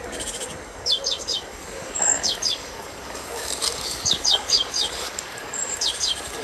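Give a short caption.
A small songbird singing faintly.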